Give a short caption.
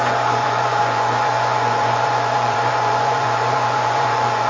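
Scotle IR360 rework station running its preheat stage, with a steady blowing hum from its hot-air heater blower and fans.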